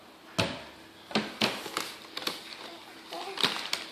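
A paper fast-food bag being handled, with about five sharp knocks as items such as a milk bottle are taken out and set down on a table.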